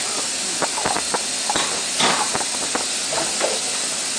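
Tap water running steadily into a kitchen sink while dishes and cups are washed, clinking and knocking against each other at irregular moments.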